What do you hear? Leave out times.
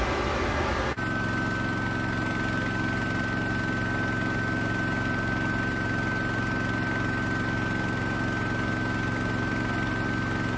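J34 turbojet engine spooling up during a start.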